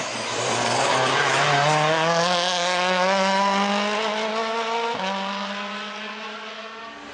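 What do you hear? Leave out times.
2014 Citroën C-Elysée WTCC race car's 1.6-litre turbocharged inline-four running hard on track.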